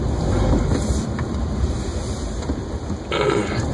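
Low, steady rumble inside a car's cabin, with a short faint sound a little after three seconds in.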